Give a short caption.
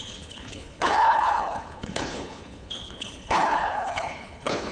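Tennis rally: racket strikes on the ball.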